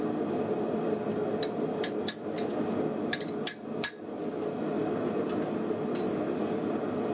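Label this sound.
forging hammer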